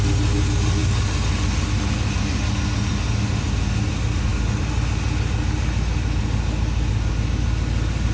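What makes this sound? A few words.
truck engine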